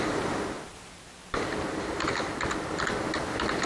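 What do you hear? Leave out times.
Typing on a computer keyboard: irregular runs of key clicks.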